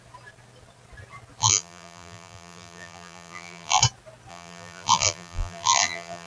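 Computer mouse clicking four times, three of them quick double clicks, over a faint steady low hum.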